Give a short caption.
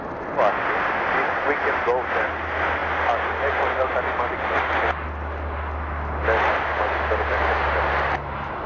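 Four-engine turboprop C-130 Hercules landing on three engines, its number 2 engine shut down.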